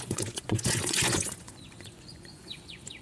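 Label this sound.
fish splashing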